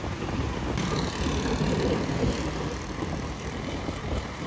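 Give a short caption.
Wind buffeting the microphone over the steady rumble of a moving vehicle and street traffic.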